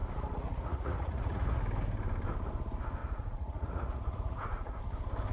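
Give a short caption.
Motorcycle engine running steadily at low speed while riding a rough off-road trail, with a few short knocks along the way.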